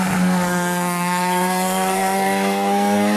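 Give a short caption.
Hill-climb race car engines driven hard, one car after another.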